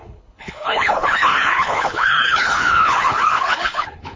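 A person screaming: long, high shrieks whose pitch wavers up and down, starting about half a second in and stopping about four seconds in.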